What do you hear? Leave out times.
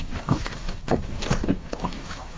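Small fishing boat on choppy sea: water slapping and splashing against the hull with irregular knocks, over a steady low rumble.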